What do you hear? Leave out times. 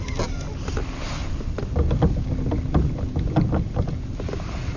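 Scattered knocks and bumps on a kayak as the angler handles rod and reel while fighting a hooked catfish, over a low rumble of wind and water.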